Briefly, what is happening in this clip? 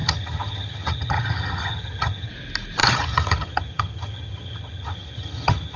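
Plastic blister pack of a Hot Wheels die-cast car being torn and peeled open from its cardboard card: irregular crinkles and clicks with a few sharper snaps.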